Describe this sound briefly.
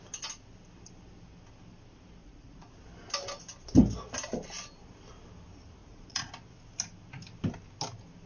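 Sheet-metal rear panel of a Technics SU-V650 amplifier being handled and fitted back onto the chassis: scattered light clicks, knocks and scrapes of metal and wiring.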